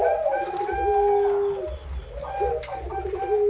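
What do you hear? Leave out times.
Several caged zebra doves cooing over one another: long, steady low coos alternate with rapid trilled coos.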